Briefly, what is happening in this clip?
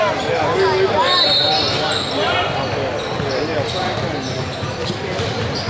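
A basketball bouncing on a hardwood gym floor amid indistinct overlapping chatter from players and spectators, echoing in a large gym.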